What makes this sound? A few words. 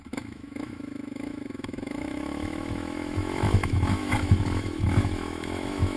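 ATV engine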